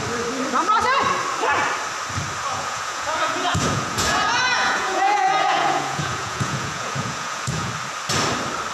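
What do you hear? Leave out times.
Players shouting and calling to each other during a futsal game over a steady background hiss.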